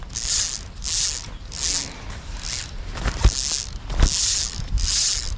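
Footsteps of a person walking at a steady pace, about three steps every two seconds, each step a short scuffing hiss, with a few heavier low thumps partway through.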